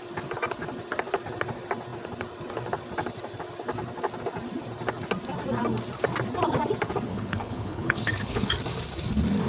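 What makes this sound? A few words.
frying oil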